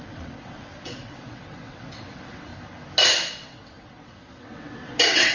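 Two loud, short clattering noises about two seconds apart, each starting sharply and fading over about half a second, with a few faint knocks before them, as bar equipment is handled at a drinks counter.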